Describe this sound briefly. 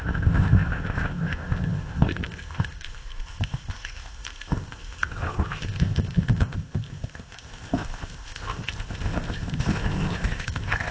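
Muffled sound of the sea recorded by an underwater camera: a low steady rumble of moving water, with scattered knocks and clicks against the housing.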